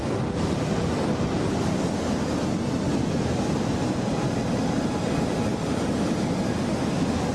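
Hot-air balloon propane burners firing, a steady loud rushing noise, mixed with the hiss of firework fountains on the ground.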